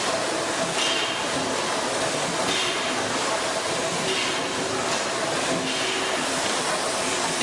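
Horizontal stationary steam engine running, with a steady hiss of steam and a beat from the engine's stroke returning about every one and a half seconds.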